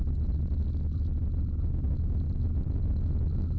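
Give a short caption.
A car driving, heard from inside the cabin: a loud, steady low rumble of engine and road noise.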